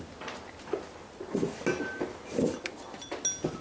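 Metal parts clinking and knocking as they are handled on a workbench: a string of separate knocks and clinks, the loudest just at the start, several leaving a short ringing tone.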